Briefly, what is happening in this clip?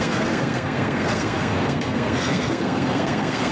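Norfolk Southern intermodal freight cars, carrying trailers and double-stack containers, rolling past close by. Their steel wheels on the rail make a steady, loud rolling noise, with faint clicks scattered through it.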